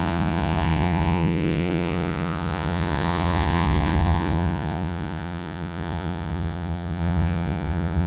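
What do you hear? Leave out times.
Loaded diesel goods trucks driving past on a highway one after another, engines running under load with tyre noise swelling as each goes by.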